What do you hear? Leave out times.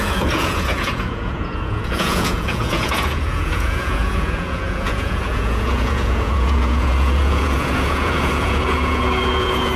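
Automated side-loader garbage truck working at the curb: its diesel engine running steadily while the hydraulic arm whines up and down, grabbing and tipping a trash cart, with several sharp bangs as the cart knocks against the truck.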